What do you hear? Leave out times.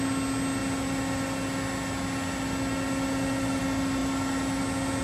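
Doosan DCM 2740 CNC bridge mill running with a steady machine hum: a fixed low tone with higher whines over it while the spindle head moves.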